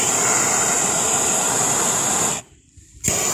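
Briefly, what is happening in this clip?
Handheld gas blowtorch.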